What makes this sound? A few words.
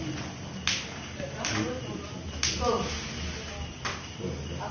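voices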